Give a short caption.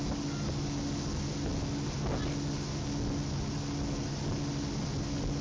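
Motorboat engine running steadily under way, a constant drone, with the rush of wind and churning wake water around it.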